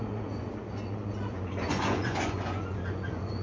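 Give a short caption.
Loaded stone hopper wagons rolling slowly during shunting, over the steady drone of the Alsthom ALS 4150 diesel locomotive's MTU engine.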